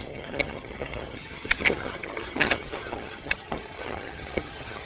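Enduro mountain bike (Santa Cruz Megatower) ridden down a rocky trail: tyres rolling over stones, with several sharp knocks and rattles from the bike.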